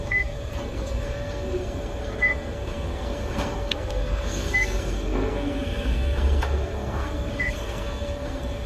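Photocopier touchscreen control panel giving a short, high confirmation beep at each tap of a menu button, five times at uneven intervals of two to three seconds, over a steady hum.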